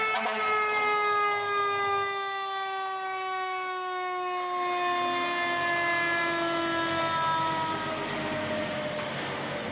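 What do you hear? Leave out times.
Responding fire apparatus sounding a long, held warning tone that slowly slides down in pitch as the truck approaches and passes.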